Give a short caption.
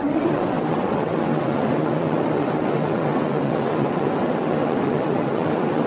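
Large axial exhaust fan, driven by a 22 kW (30 HP) motor on a star-delta starter, spinning up.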